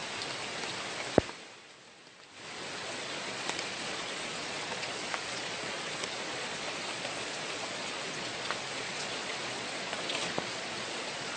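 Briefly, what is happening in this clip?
Steady rain falling on forest foliage, a constant hiss with many small drops ticking on the leaves.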